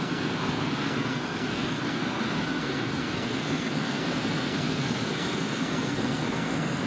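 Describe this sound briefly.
Airbus H145 rescue helicopter running on the ground after landing: its turbine engines and turning rotor give a steady noise with a high, even turbine whine over it.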